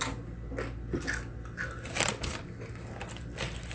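A person chewing crunchy food close to the microphone, with several irregular crisp crunches.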